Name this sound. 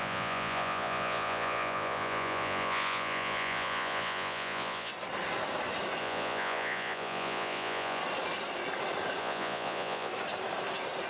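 freight train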